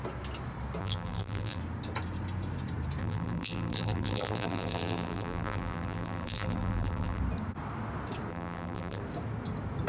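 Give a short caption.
Chain and hook clinking, with scattered sharp metal clicks and knocks, as a pickup truck-bed crane is rigged to a generator and worked. A steady low outdoor rumble runs underneath.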